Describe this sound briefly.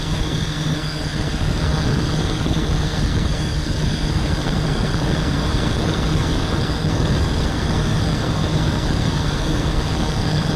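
Hexacopter's six brushless motors and 11x5.5 propellers running steadily in flight, heard close up from a camera on the frame.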